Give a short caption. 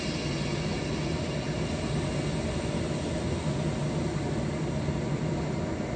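Z2N double-deck electric multiple unit pulling along the platform with a steady rumble and a thin steady whine.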